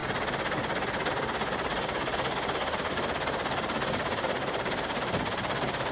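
Gravel washing plant at work: high-pressure water jets spraying onto alluvial sand and gravel in the hopper, a loud, steady rushing noise with a fast rattle under it.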